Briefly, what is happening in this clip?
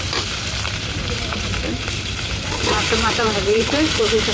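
Taro greens with hilsa fish head frying in an iron karahi, sizzling steadily, with a metal spatula clicking and scraping against the pan.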